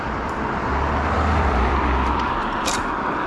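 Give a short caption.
Road traffic heard from a moving bicycle: vehicles going past in several slow swells over a steady low rumble.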